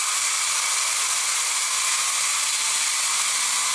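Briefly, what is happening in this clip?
Can of compressed air blowing on a computer mouse's scroll wheel. It gives several short spurts.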